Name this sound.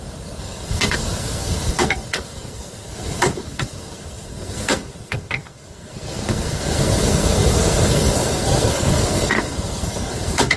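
hammer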